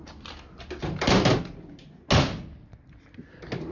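Vauxhall Vivaro panel van's cargo doors being shut: a drawn-out close about a second in, then a sharp slam a second later.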